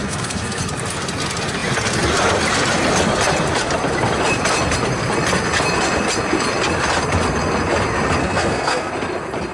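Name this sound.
steam locomotive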